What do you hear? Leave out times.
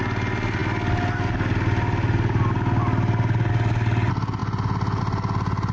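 VST 135 DI power tiller's single-cylinder diesel engine running steadily under load as its rotary tiller churns a flooded paddy field to puddle it for rice.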